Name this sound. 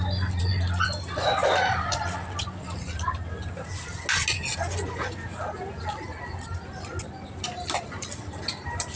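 cutlery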